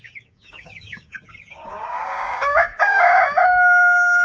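Rooster crowing: a rasping start about two seconds in, then one long, loud, held note that runs on past the end. Light high chirping of other birds sounds behind it.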